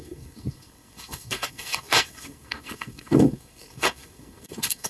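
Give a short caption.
Plastic popsicle mould and wooden sticks being handled on a tabletop: an irregular scatter of light clicks and knocks as the sticks go into the mould's slots and the lid is fitted, with a few sharper taps among them.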